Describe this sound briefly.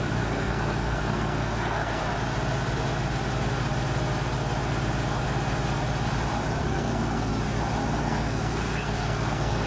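Fire engine's motor running steadily with an even hum, as it does while powering the pump at a fire.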